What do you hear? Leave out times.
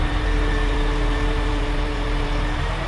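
Crane truck's engine running steadily while the boom lifts a rooftop unit.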